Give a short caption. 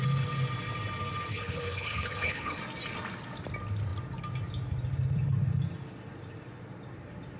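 American Standard Lynbrook urinal flushing from its manual flush valve.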